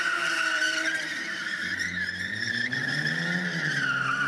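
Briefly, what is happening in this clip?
A car drifting in circles.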